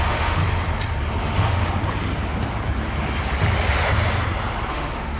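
Small waves breaking and washing up on a sandy beach, swelling and ebbing, with wind buffeting the microphone in a low, uneven rumble.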